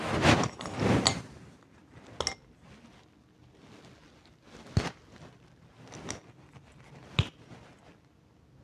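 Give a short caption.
Dry multani mitti (Fuller's earth) clay chunks being crunched and snapped by hand over a terracotta bowl.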